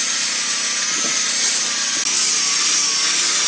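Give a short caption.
Electric angle grinder with a sanding disc running against a cured epoxy-resin and wood tabletop: a steady motor whine that wavers in pitch as the disc is pressed and moved, over the rough hiss of abrasive on resin.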